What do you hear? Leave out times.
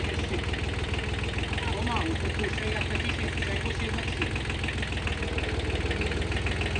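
Kubota B7001 garden tractor's small diesel engine idling steadily.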